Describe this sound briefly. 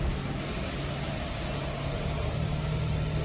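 Houseboat engine running steadily with a low hum, under an even hiss of water and wind as the boat moves along.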